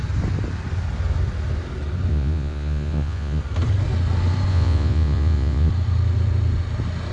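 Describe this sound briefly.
Motorcycle ride heard on the bike's camera microphone: engine running under heavy, steady wind rumble.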